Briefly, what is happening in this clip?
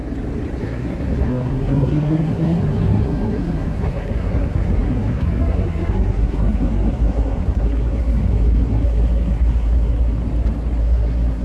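Outdoor traffic: a steady low rumble of passing vehicles.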